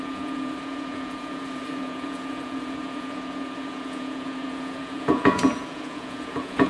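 Steady electrical hum with a thin high whine from a portable induction hob heating a simmering tomato sauce, with a few knocks of a wooden spoon against the stainless sauté pan as the sauce is stirred, in two short clusters in the second half.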